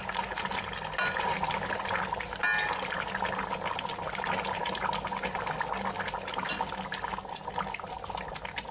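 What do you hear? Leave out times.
A metal ladle stirring a thick fish curry in a metal kadai, scraping and clinking irregularly against the pan's sides, over a steady low hiss.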